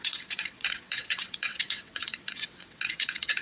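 Paasche TN-1 airbrush needle being spun by hand in the second slot of a SharpenAir sharpener, its bent tip grinding against the 1200-grit stones inside. The sound is a rapid, irregular run of light, high ticks and scrapes.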